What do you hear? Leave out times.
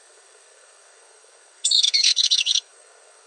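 Balearic warbler singing.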